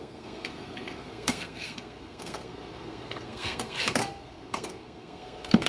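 Sheet-metal access panel of an air-handler cabinet clanking and rattling as it is handled and pulled off. There are a few sharp metallic knocks, a busier clatter a little past the middle and the loudest knock near the end, over a steady low hum.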